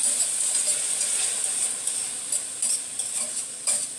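Chicken breast and bell peppers with soy sauce sizzling in a frying pan as they are stirred, the utensil clicking and scraping against the pan several times, sharpest about four seconds in.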